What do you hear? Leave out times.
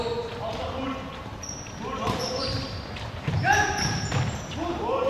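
Indoor futsal play in a sports hall: the ball being kicked and bouncing on the wooden floor, short high shoe squeaks, and players shouting to each other, all echoing in the large hall.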